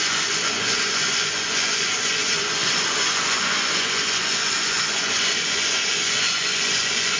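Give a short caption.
Laser cutting machine at work cutting a 3 mm sponge sheet: a steady hiss with a lower hum beneath.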